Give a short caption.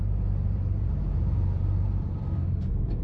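Heavy tow truck's diesel engine running as it drives slowly down a steep narrow road, with a deep steady drone whose pitch changes a few times as the driver eases on and off the throttle.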